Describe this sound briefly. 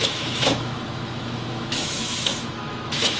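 Shanklin A26A automatic L-bar shrink-wrap sealer running through its packaging cycle.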